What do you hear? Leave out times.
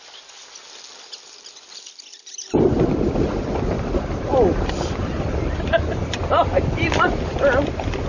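Low rumble of a car driving up a gravel mountain road, heard from inside the cabin.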